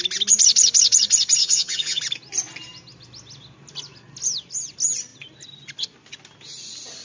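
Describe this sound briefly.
Sunbird ('sogon') singing.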